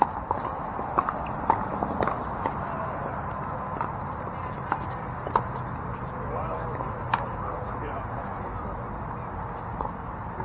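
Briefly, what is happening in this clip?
Pickleball paddles hitting the hard plastic ball: sharp pops coming in irregular runs, some loud and close, others fainter from nearby courts.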